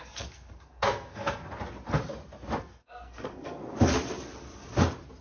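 Clunks and knocks of a Samsung Bespoke refrigerator's doors and pull-out freezer drawer being handled and opened. There is a louder thump about three and a half seconds in and another about a second later.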